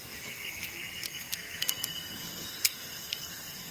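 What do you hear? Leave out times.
A few sharp clicks and knocks from handling a Leatherman Surge multitool and a wine glass on a glass desktop, over a steady high-pitched whine. Short chirping sounds come and go.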